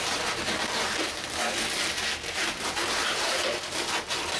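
Inflated latex twisting balloons (260s) rubbing and squeaking against each other as they are handled and twisted into place, a run of short irregular squeaks and creaks.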